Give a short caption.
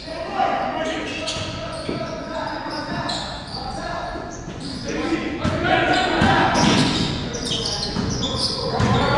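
A basketball being dribbled and bounced on a hardwood gym floor during play, with players and coaches calling out indistinctly throughout. Everything echoes in the large hall.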